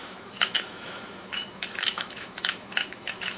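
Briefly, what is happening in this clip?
Light metallic clicks and clinks of small metal parts being handled on a Technics 1200 turntable's opened underside.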